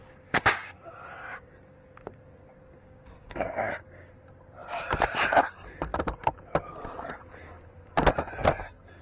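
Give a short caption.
Pneumatic grease gun on an air hose firing in short, separate bursts, each a spurt of hiss, with several sharp cracks among them, as it pumps grease into the tractor's front axle grease fittings.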